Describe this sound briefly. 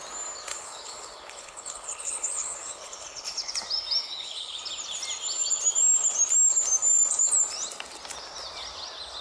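Songbirds singing in a forest.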